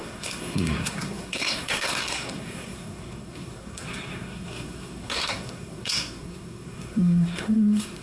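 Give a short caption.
Hard plastic Lego bricks clicking and rattling as pieces of a built castle are handled and pulled apart by hand: a handful of sharp, separate clicks with quiet gaps between them.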